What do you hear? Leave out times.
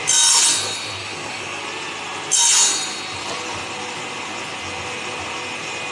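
Table saw running steadily.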